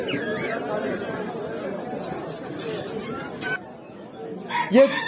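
Roosters crowing and chickens calling amid the chatter of a crowd. A louder voice comes in near the end.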